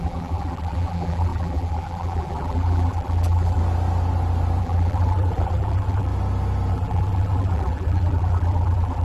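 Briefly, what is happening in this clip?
Single-engine Cessna's piston engine and propeller droning steadily as heard inside the cockpit, on approach toward the runway.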